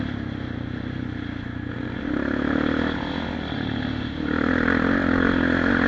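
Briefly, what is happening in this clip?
Single-cylinder four-stroke quad engine under hard riding, its pitch rising and falling again and again as the throttle is opened and closed.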